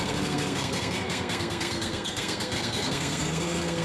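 An engine running, its pitch sliding down and back up, then holding steady near the end.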